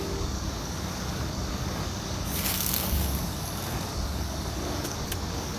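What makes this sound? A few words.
fishing reel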